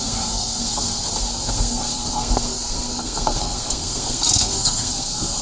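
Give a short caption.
1934 Nesa 929 electric tram running along the track.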